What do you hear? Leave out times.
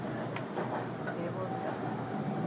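Cabin noise of a JR Central 373 series electric train running along the line: a steady rumble of wheels on rail with a faint steady motor whine.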